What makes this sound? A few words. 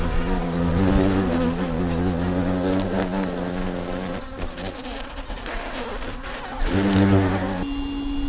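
bees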